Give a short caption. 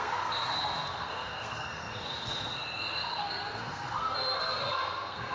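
Gymnasium ambience during a volleyball match: spectators and players chattering in a large echoing hall, with short high sneaker squeaks on the hardwood court and a volleyball being bounced.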